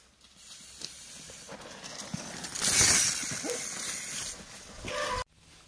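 Mountain bike tyres rolling and skidding through loose dirt on a trail. The noise builds to a loud rush about two and a half seconds in.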